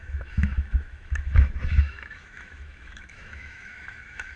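Ice hockey skates scraping across the ice, with a few sharp clacks and some low thumps on the microphone during the first two seconds.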